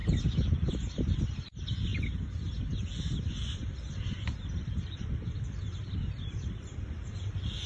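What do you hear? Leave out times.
Small songbirds chirping and twittering in short, scattered calls over a low rumble.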